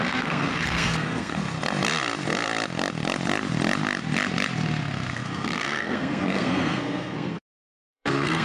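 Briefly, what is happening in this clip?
Racing ATV (quad) engines revving and running hard on a motocross track.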